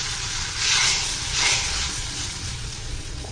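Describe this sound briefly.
Hot mustard-oil tempering (tadka) sizzling on cooked chana dal as a ladle stirs it in: a steady hiss that slowly dies down.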